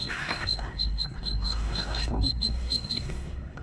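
Paper pages of a picture book being turned, a soft rustle, over a rapid run of short, high-pitched chirps, about five a second, that stop near the end.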